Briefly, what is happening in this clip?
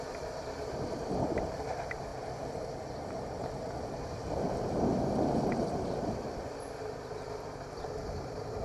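Yamaha XJ6 motorcycle's inline-four engine running under way at low speed.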